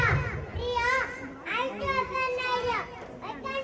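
Two young children speaking into handheld microphones, their high voices amplified, in short phrases.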